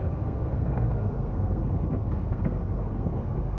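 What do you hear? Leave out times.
Inside a moving double-decker bus: a steady low engine and road rumble, with scattered rattles and knocks from the bodywork.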